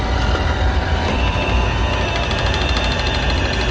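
iRobot Roomba J7 robot vacuum running, a faint steady mechanical hum.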